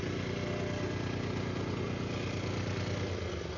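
Simulated diesel engine sound from a radio-controlled model's sound unit, running steadily, then dropping in pitch and fading about three seconds in.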